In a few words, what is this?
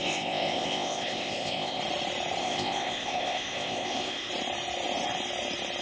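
hand mixer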